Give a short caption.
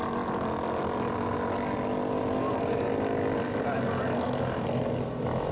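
Several micro sprint car engines running together at low speed under caution, their many overlapping notes rising and falling a little.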